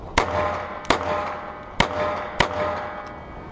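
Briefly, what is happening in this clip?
A shot timer gives one short high beep.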